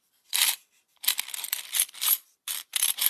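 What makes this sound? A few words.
coins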